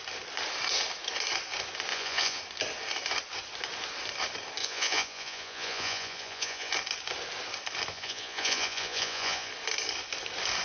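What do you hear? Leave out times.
A 1-inch auger bit in a hand brace boring into wood: a continuous crackle and crunch of wood fibres being sheared, with many small sharp clicks as the shavings curl up out of the hole.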